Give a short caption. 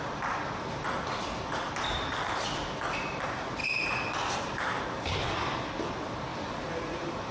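Table tennis ball clicking off rackets and the table.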